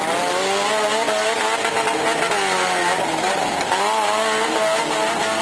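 Several small demolition-derby cars' engines revving up and down over one another at full throttle, with knocks from the cars ramming each other.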